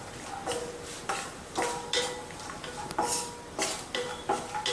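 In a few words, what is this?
spatula stirring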